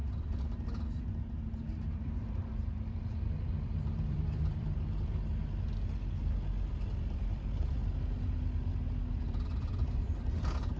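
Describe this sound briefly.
Scania K230UB single-deck bus under way, heard from inside the saloon. Its diesel engine and ZF automatic gearbox run steadily, the pitch stepping up and down as the bus changes speed.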